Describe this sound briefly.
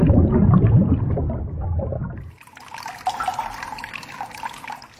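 Glacial meltwater rushing and gurgling in a narrow ice channel as a metal mug is dipped in and filled.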